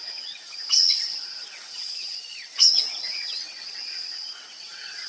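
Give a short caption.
Several birds calling and chirping at once: a high, steady note repeated over and over with short gaps, many quick chirps and falling whistles, and about seven loud, sharp calls spread through.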